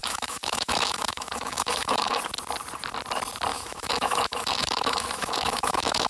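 Irregular crunching and scraping from travel down a rough, rocky dirt track, with scattered sharp clicks and rattles; loudest surges about half a second in and again around four and a half to five and a half seconds in.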